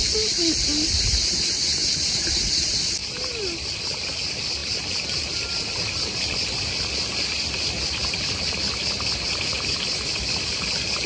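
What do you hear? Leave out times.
Steady high-pitched insect chorus of crickets or cicadas, jumping abruptly in level a few times.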